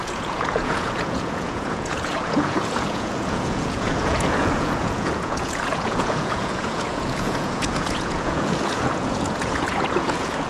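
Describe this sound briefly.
Sea waves washing steadily, with wind gusting on the microphone now and then.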